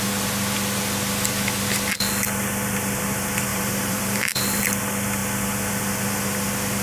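Indoor room tone: a steady low electrical hum over a faint hiss, broken by a few sharp clicks, a pair about two seconds in and another pair about four and a half seconds in.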